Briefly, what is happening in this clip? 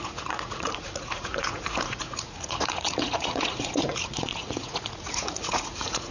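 A dog chewing and crunching mouthfuls of stir-fried meat, with irregular, close smacks and crunches as it bites and works the pieces.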